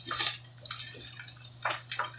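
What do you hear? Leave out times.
Wooden spatula stirring and scraping mushrooms and carrots in a frying pan in quick, irregular strokes, over a steady sizzle of frying.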